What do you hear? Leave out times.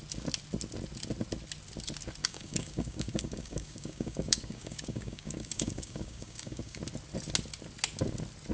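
Wood logs burning in a fireplace: irregular sharp crackles and pops over a steady low rush of flame.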